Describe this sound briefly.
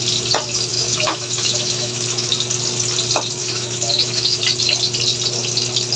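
Chopped onion and garlic sizzling in hot oil in an aluminium wok.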